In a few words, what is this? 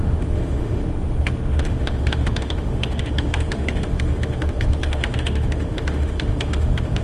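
keyboard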